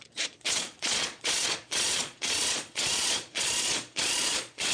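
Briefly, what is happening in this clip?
DeWalt cordless impact wrench running the pitman arm nut down onto a power steering gearbox's output shaft with a low steady hum.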